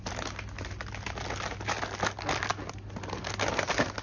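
Dense, irregular crinkling and crackling, over a steady low hum.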